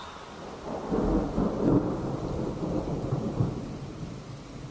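Thunder rumbling over steady rain: a deep roll that swells about a second in and slowly fades away.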